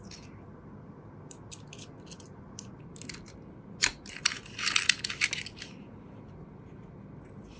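Small metal parts clicking and scraping as a wool felt buffing bit is fitted into the collet of an electric die grinder, with scattered light ticks and a burst of louder clicking and rasping about four to six seconds in.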